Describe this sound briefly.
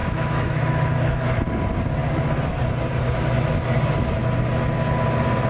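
Diesel freight locomotives working a train, a steady low engine drone with a high whine held over it.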